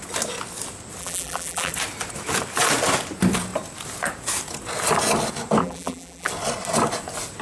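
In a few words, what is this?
wood carving tool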